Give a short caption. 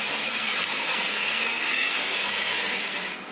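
Eight-wheeled RC trial truck's electric motor and gearbox whining under load as it crawls up a steep slope.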